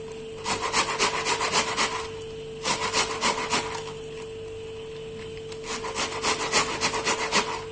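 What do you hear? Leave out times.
Tomato halves being grated on the fine side of a box grater: quick, quiet rasping strokes in runs, broken by short pauses.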